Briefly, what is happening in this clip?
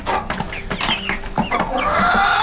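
Young chickens peeping and clucking, opening with a quick run of falling peeps.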